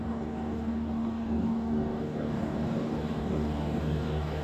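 Twin 350 hp outboard engines running at a steady speed with the boat under way: an even engine hum that does not change in pitch.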